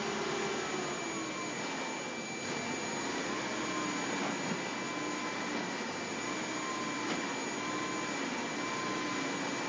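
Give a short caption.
Airport cargo loader running steadily under a high, even whine.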